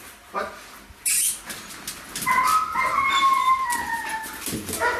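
German Shepherd dog whining: a short yip about half a second in, then a long high whine about halfway through that slowly falls in pitch, and another short whine near the end.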